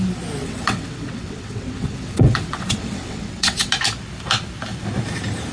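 Scattered light clicks and taps from an Allen key and small set screws being worked into a jet pump housing. There is a sharp click about half a second in, a louder knock about midway, then a quick run of clicks.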